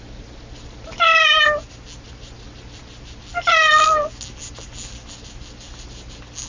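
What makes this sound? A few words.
cat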